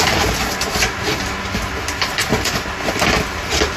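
Paper scraps being handled and shuffled: scattered light rustles and taps, about seven in four seconds, with a pigeon cooing faintly in the background.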